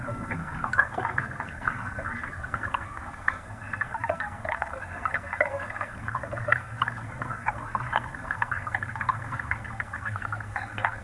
not so deep in the pond - you can hear the chimes outside and steps of people on the bridge